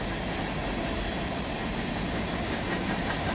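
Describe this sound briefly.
Freight cars rolling past steadily, steel wheels running on the rails.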